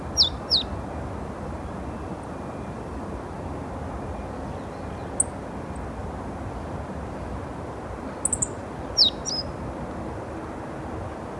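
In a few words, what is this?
bunting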